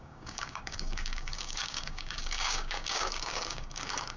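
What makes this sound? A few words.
foil wrapper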